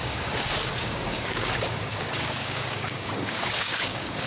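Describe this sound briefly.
Floodwater rushing fast across a road, with splashing as a person wades through it.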